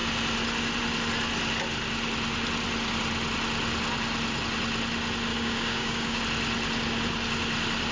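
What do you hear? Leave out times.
A large vehicle's engine idling steadily, with a constant droning hum.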